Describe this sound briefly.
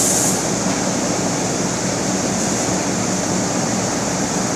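Peanut chopper machine running with a steady mechanical noise.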